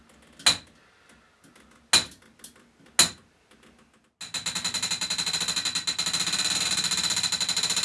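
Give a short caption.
Hand-wound turret clock being wound with its crank: a few separate clicks and knocks.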